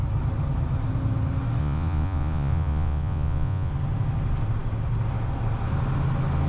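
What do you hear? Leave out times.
Bedford YMQ coach's diesel engine running under way, heard from the driver's cab along with road noise, the engine note rising and dipping several times.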